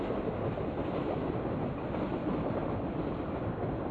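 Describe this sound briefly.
Freight train of Triple Crown RoadRailer trailers rolling steadily past over a steel girder bridge: a continuous rumble of steel wheels on rail, with a faint repeated clacking of wheels over the rail joints.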